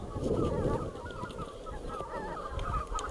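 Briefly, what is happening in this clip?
A flock of wild geese calling in flight, many short overlapping honks repeated throughout.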